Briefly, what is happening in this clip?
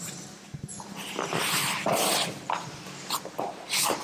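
Scuffing, rustling and soft knocks of grappling on a mat, with short sharp breaths, as a jiu-jitsu takedown is carried through.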